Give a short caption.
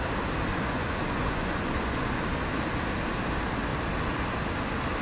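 Steady rushing outdoor background noise with no pitch or rhythm, even throughout, with one or two faint clicks.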